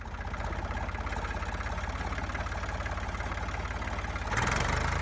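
A small tractor engine running at idle with a fast, even chugging beat. About four and a half seconds in it picks up speed and gets louder.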